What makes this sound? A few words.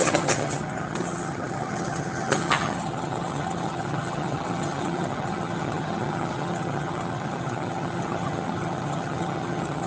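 forge blower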